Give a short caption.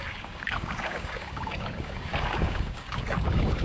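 Choppy water splashing and lapping against a kayak hull as it moves, with wind buffeting the microphone.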